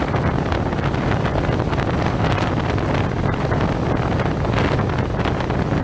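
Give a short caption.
Wind rushing over a helmet-mounted camera microphone on a moving SYM Maxsym TL 508 maxi-scooter, with the scooter's engine running underneath at a steady cruise. It is a dense, even rumble with no changes.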